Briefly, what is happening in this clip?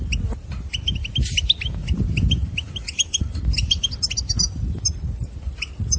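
European goldfinch calling in quick chattering runs of short, high notes, broken by brief pauses. This excited call is played to stir caged goldfinches into singing. An uneven low rumble runs underneath.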